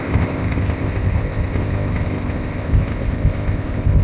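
BMW X4 engine idling steadily.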